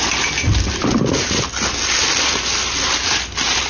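Plastic packaging crinkling and rustling in bursts as wrapped bags and straps are handled, with a low thump about a second in.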